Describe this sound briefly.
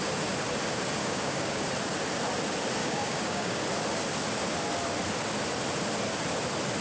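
Steady rush of churning whitewater in a river rapid, a constant full roar of breaking water that does not let up.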